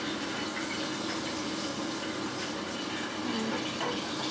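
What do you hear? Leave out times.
Sharp clinks and knocks of kitchenware being handled.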